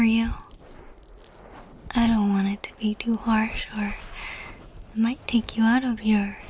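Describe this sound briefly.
A woman's voice speaking softly and close to the microphone, in short phrases with brief pauses.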